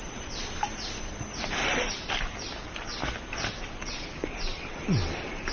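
Steady high-pitched trill of insects, with a run of short falling chirps over it and a few faint clicks.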